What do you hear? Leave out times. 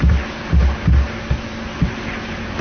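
Typing on a computer keyboard: irregular, dull keystrokes, some in quick runs.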